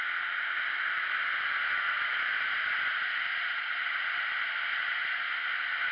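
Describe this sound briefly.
Wind rushing over a motorcycle at road speed, with the bike's engine faint underneath.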